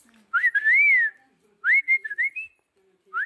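Whistling: three short whistled phrases, each rising and then sliding down in pitch, about a second apart.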